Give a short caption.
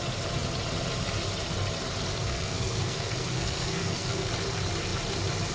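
Flour-coated chicken pieces deep-frying in hot oil in a pot.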